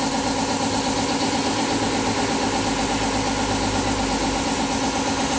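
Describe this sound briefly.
A motorcycle engine idling steadily, with an even hum that does not change.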